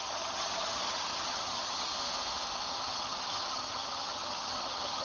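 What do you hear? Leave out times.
Vertical metal-cutting bandsaw running and sawing a knife blank out of an old steel file: a steady high whine over a hiss of the blade cutting through the steel.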